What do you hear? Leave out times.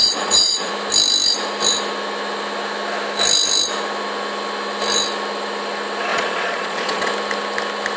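MR-M3 lathe tool grinder's motor clicking on and running with a steady hum, while a CNC lathe insert is rocked against the spinning grinding wheel: a dozen or so short, high-pitched grinding bursts as the tip touches and leaves the wheel.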